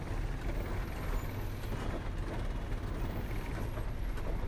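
Tata 3118 truck's diesel engine running, with road noise, heard from inside the cab while driving.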